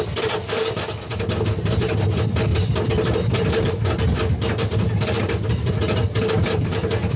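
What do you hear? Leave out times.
Wooden roller coaster train being pulled up the lift hill by its chain.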